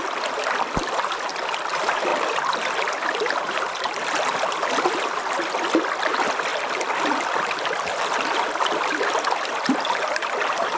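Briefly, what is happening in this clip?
A river flowing: a steady rush of water with many small trickles and splashes.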